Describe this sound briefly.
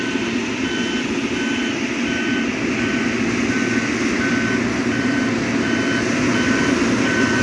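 XCMG motor grader backing up: its reversing alarm beeps steadily over the running diesel engine, and both grow louder as the machine comes closer.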